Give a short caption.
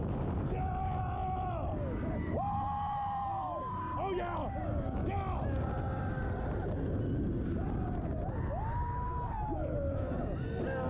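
Riders screaming and yelling on the Griffon dive coaster as it runs through its drop and loop. The wind rushing over the microphone and the train's rumble make a heavy, steady roar under the voices.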